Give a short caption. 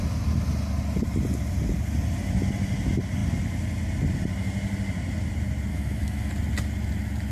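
Pickup truck engine running steadily under load as it pulls a tree down with a line.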